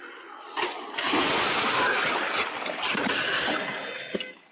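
Small plane crashing into a car on a road: a sharp impact about a second in, then a loud rushing roar of the crash and the fireball it sets off for about three seconds, dying away with a sharp knock near the end. The sound comes through a doorbell camera's microphone.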